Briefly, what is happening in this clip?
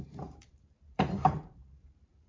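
Wooden spatula fluffing cooked rice in a pan: irregular scraping and tapping strokes.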